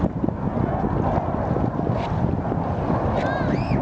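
Wind buffeting the microphone in a loud, uneven low rumble, mixed with the jet noise of a Boeing 737-800 on final approach. A brief high-pitched call arches up and down near the end.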